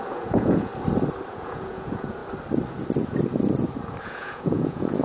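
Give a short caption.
Stretched Smart car limousine driving away across a yard, its steady engine hum growing fainter as it goes.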